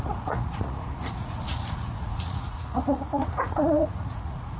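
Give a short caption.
Backyard hens clucking in short bursts of soft calls.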